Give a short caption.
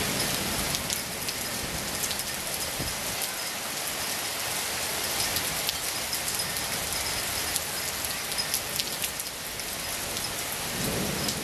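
Heavy rain pouring down steadily on the surroundings.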